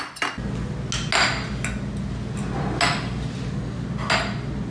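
A series of sharp clinks and knocks of hard objects, the loudest about one and a half seconds in, over a steady low hum that starts about half a second in.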